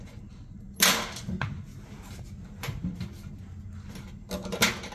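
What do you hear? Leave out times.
Irregular sharp metal clicks and clanks of bolts, washers and the motor's mounting arms being handled and fitted onto a sheet-metal blower housing.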